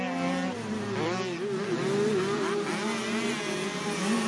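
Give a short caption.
Several small two-stroke moped racing engines running at once, their pitch rising and falling continually as the riders open and close the throttle.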